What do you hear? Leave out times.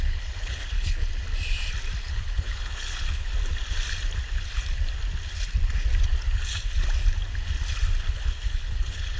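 Shallow river water rushing over a cobble bed under a low, fluctuating rumble of wind on the camera microphone, with a few short splashes.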